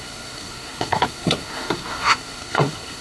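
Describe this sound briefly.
Canoe being paddled on calm water.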